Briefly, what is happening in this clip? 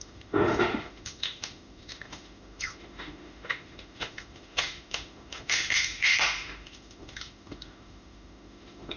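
Boiled crawfish being peeled by hand.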